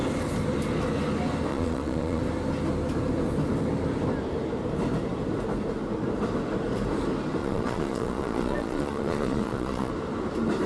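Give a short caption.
Running noise heard from inside a KiHa 40 diesel railcar: the diesel engine's hum and the wheels rolling on the rails.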